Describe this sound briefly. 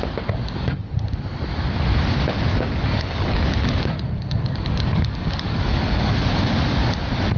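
Aerial firework shells bursting in a rapid, irregular series of sharp bangs and crackles, over a steady low rumble.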